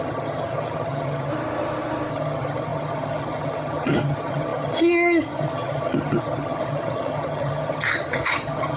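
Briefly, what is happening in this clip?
A steady, even hum runs throughout.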